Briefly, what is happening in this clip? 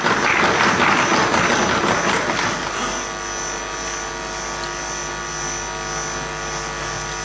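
A steady electrical buzz made of many fixed tones, like a hum in the sound system.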